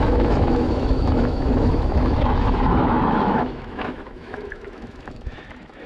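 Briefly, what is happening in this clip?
Mountain bike rolling fast down a dirt forest trail: tyre and trail noise with wind buffeting the microphone.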